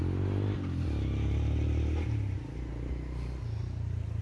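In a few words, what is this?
vehicle engine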